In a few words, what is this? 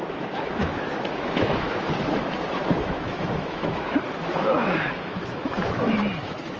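river rapids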